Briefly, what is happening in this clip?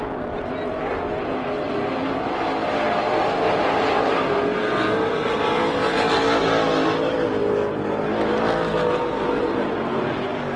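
Dirt-track superstock race cars' engines running and revving, several at once, rising and falling in pitch as they pass on the track and pull into the pits.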